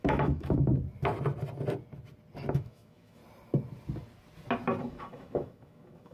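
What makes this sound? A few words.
hardware installation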